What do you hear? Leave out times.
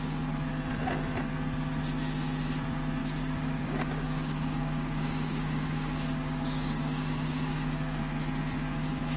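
Gravity-feed airbrush spraying brown weathering paint onto a model locomotive's snowplow.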